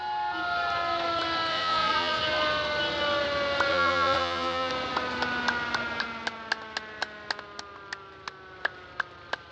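Fire truck siren winding down: several tones fall slowly in pitch and fade away. From about halfway, a steady clicking at about three a second comes through.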